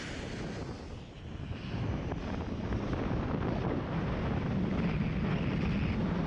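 Wind rushing over the camera microphone on a fast descent down a sand dune, with a low rumble, growing louder about one and a half seconds in as the speed climbs past 30 mph and then holding.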